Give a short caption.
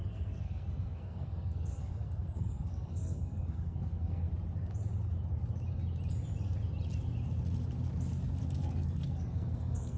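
Wild birds chirping: many short, high, downward-sliding notes repeated all through, over a steady low rumble.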